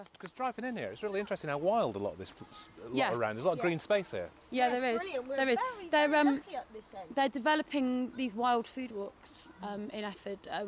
Efford Walk One: About green space on Military Road - About green space on Military Road
Plymouth, UK, 14 September 2010, 17:37